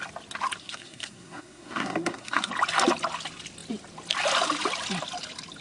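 Hands sloshing and splashing in shallow water, with water trickling and dripping and scattered light clicks; a louder splash comes a little past the middle.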